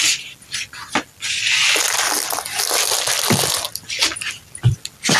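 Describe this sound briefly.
Clear plastic bags and wrapping crinkling and rustling in irregular bursts, with a few sharp clicks among them.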